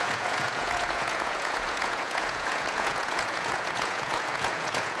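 A crowd applauding, dense steady clapping that stops abruptly near the end.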